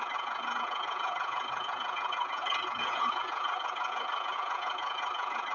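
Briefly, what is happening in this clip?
Small electric motor and gears of a toy tractor whirring steadily, with light rattling.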